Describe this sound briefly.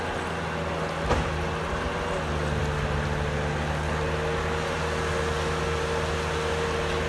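Heavy snowplow's engine running steadily with a low hum.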